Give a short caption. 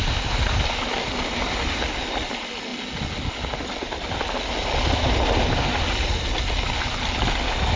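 YT Capra mountain bike rolling fast down a dirt singletrack: a steady rush of wind over the microphone and tyre rumble on the dirt, with sharp rattles and clicks from the bike as it hits bumps.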